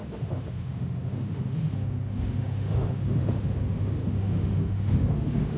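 Boat engine running steadily at speed as a low drone, with wind buffeting the microphone and water rushing past the hull.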